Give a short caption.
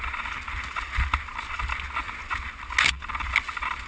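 Wind buffeting the camera microphone on a moving mountain bike, a steady low rumble. Over it come a few sharp clacks of the bike jolting over bumps.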